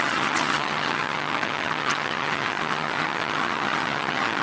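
Steady outdoor wind noise, an even rushing hiss, with a few faint ticks scattered through it.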